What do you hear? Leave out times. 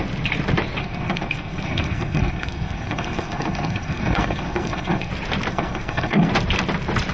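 Rain falling with hailstones striking hard surfaces: a steady hiss.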